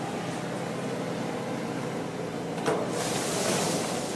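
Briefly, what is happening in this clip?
Engine of a Pulcinelli side-by-side tree-shaking harvester running steadily.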